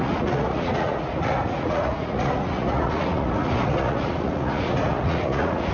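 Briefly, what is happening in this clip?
Several antique stationary gas engines running at once, their overlapping firing knocks and clatter making a steady, irregular stream of sharp beats.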